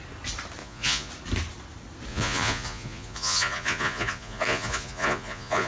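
Scattered light clicks and knocks, about eight of them at irregular intervals, with a brief rattle near the middle.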